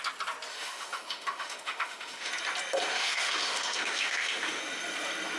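Boondi frying in hot oil, a hissing sizzle that turns steady in the second half, with clinks and scrapes of a metal perforated ladle against the pan and a plate, loudest a little past the middle.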